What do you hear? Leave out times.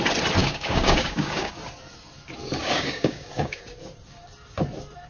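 Soft rustling and light taps of hands working clay onto a crinkly tinfoil armature.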